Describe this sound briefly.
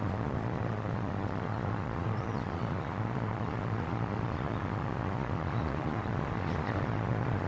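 Steady outdoor background noise with a constant low hum, with a few faint high chirps scattered through it.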